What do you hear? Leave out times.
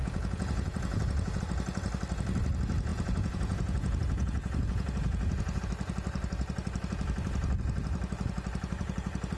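Engine of a saneda, a motorcycle-based farm tractor, running steadily under load as it pulls a horse-hoe weeder through the soil between cotton rows, with a fast even chugging.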